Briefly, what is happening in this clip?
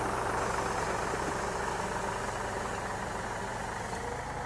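Small farm tractor's engine running steadily.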